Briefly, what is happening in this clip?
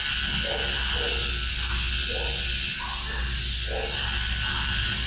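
Small electric pet-grooming trimmer running with a steady buzz as it shaves the hair off the tip of a Yorkshire terrier's ear.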